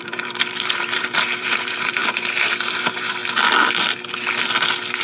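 Plastic shrink-wrap crinkling and tearing as it is peeled off a Blu-ray case, with a louder rustle about three and a half seconds in.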